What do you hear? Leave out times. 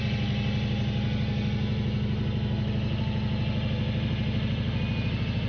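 Motorcycle engine running steadily at low road speed, heard from the rider's seat.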